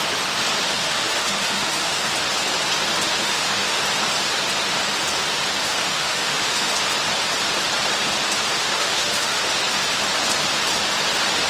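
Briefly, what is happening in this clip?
Steady rain falling, a dense even hiss with faint scattered ticks of individual drops.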